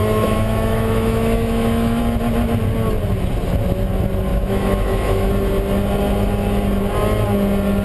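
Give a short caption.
Spec Miata's four-cylinder engine at racing revs, heard from inside the cockpit.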